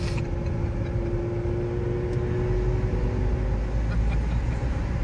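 Steady engine and road rumble heard from inside a moving car, with a steady hum that fades out about four seconds in and a brief hiss at the very start.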